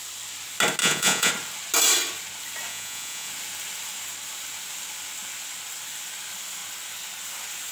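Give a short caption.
Mustard greens and sweet corn sizzling softly in a kadhai.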